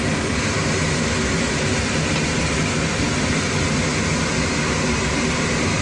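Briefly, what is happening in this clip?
A steady mechanical hum, like a fan running, with about five sharp clicks of a wooden spatula against a frying pan as mushrooms and chicken are stirred.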